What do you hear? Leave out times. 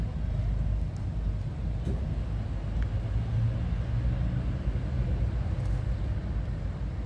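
City street traffic.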